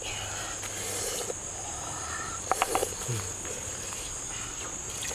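Insects keeping up a steady high-pitched drone, with a couple of sharp clicks about two and a half seconds in.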